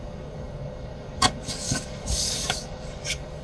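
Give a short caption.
Paper handling: planner pages and sticker sheets rustling and sliding, with scattered light taps and clicks, over a steady faint hum.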